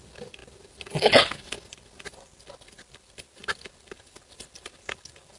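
A goat giving one short call about a second in, followed by faint scattered taps.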